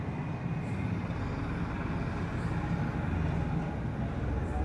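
A steady low rumble of background noise, like distant traffic, with faint strokes of a marker on a whiteboard.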